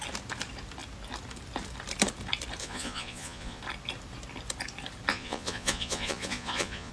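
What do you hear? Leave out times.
Close-miked eating: wet chewing and lip smacking, with saucy food torn apart by hand. Many short, sharp clicks and smacks run through it over a faint steady low hum.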